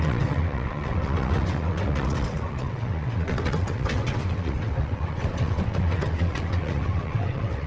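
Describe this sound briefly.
Currumbin Express sightseeing train running along its track: a steady low rumble of the train and its wheels, with faint scattered clicks.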